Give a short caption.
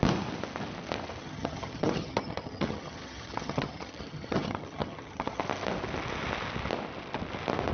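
Fireworks rockets and firecrackers going off all around: scattered sharp bangs.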